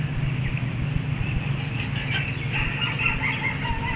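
Rural outdoor ambience: an insect chirping in a steady high-pitched pulse about twice a second over a low steady hum, with birds calling from about halfway in.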